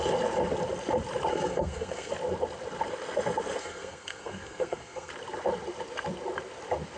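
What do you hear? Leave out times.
River rapids rushing and splashing against the hull of a kayak, close to the water, with many short slaps of water.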